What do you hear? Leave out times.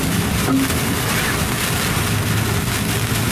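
Handheld #10 gold sparklers burning with a steady hissing crackle.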